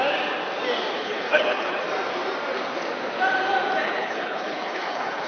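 Many overlapping voices of spectators and coaches in a sports hall, a steady murmur with a few short, loud calls and shouts standing out above it.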